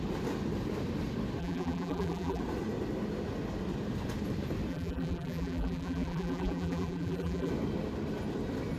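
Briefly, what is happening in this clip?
Freight cars of a long mixed freight train rolling past at close range: a steady, loud rumble of steel wheels on the rails, with wheels clacking over rail joints.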